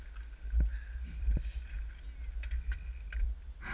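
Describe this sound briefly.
Mountain bike setting off down a rocky dirt trail, heard from a helmet camera.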